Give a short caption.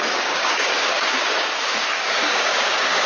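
Small sea waves washing against shoreline rocks and pebbles, a steady surf hiss.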